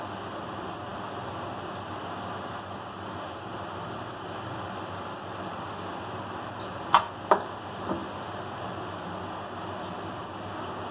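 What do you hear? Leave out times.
Steady low background hum while thick chocolate cream is poured through a metal strainer.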